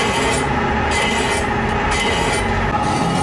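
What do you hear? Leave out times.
Horizontal boring mill line-boring a crane part.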